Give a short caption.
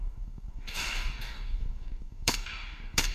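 Airsoft guns firing single shots.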